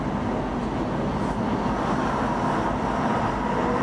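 Stockholm commuter rail X10 electric multiple unit running, heard from inside the carriage: a steady rumble of wheels and running gear with a faint steady whine that grows slightly louder near the end.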